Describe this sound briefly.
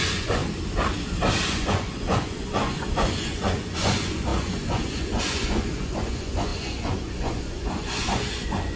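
Steam locomotive working, its exhaust chuffing in regular beats over a constant hiss of steam, the beats coming closer together as it gathers speed.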